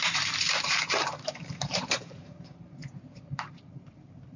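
Foil wrapper of an Upper Deck Series 2 hockey card pack crinkling and tearing open for about two seconds, followed by a few soft clicks of the cards being handled.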